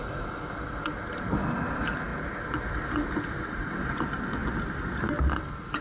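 Underwater sound picked up by a camera in its housing: a steady hiss with scattered light clicks, and two louder rushes, one about two-thirds of the way through and one near the end.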